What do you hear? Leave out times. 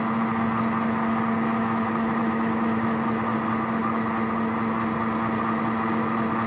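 Electric blender motor running at a steady pitch and level, puréeing pineapple pieces with pineapple juice.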